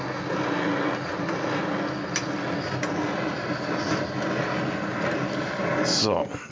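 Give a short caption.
Handheld gas-cartridge blowtorch burning with a steady hissing flame, heating the aluminium crankcase of a two-stroke moped engine to fit a bearing.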